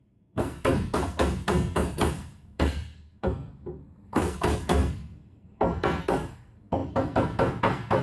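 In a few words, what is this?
wood knocking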